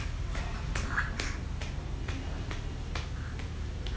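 A series of light, sharp clicks at irregular spacing, roughly two to three a second, over a faint steady low hum.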